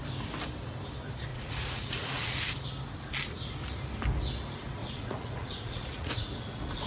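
Rustling of a satin scarf and a plastic mailer bag being handled, loudest about two seconds in and again near the end. Short, high, falling chirps recur throughout.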